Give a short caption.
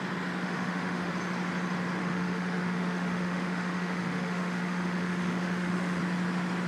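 Steady machinery running, a constant low hum under an even rushing noise that holds without a break.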